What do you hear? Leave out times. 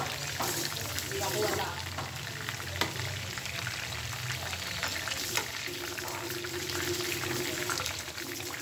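Chicken pieces frying in shallow oil in a nonstick pan: a steady sizzle full of small crackles and pops.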